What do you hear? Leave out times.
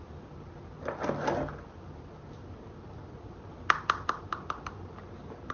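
Small plastic toy hair dryer being handled.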